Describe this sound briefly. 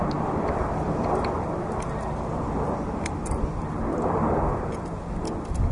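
Steady rumble of road traffic swelling and fading, with scattered light clicks from a common blackbird pecking at food in a ceramic bowl.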